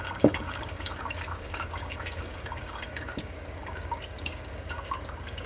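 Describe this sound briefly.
Watery slurry of benzoic acid crystals poured into a paper-lined funnel, splashing and dripping through the filter into a glass beaker.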